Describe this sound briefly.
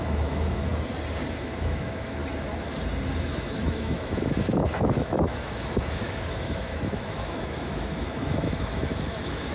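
Locomotive turntable turning with a steam locomotive on it: a steady low mechanical running hum.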